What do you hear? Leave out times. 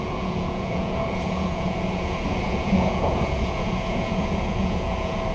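Steady running noise inside a moving intercity passenger carriage.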